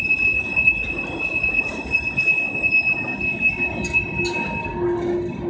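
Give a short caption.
Freight train of coal hopper cars rolling past: a steady rumble of steel wheels on rail.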